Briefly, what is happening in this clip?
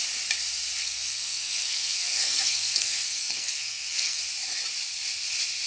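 Chopped banana blossom and pork sizzling steadily in a pan as a spatula stirs them, with scattered scrapes and taps of the spatula against the pan.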